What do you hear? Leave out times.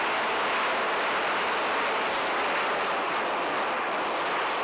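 Steady rushing noise carried on the audio channel of an analog 5.8 GHz FPV video link while the model aircraft is in flight.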